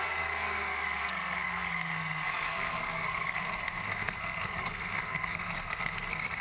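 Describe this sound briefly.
Super sprint race car's engine, heard from inside the open cockpit, revving up and down repeatedly as it laps the oval.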